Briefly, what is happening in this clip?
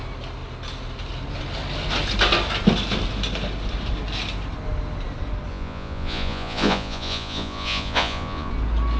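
Case 621C wheel loader's diesel engine running under load while its backup alarm beeps steadily.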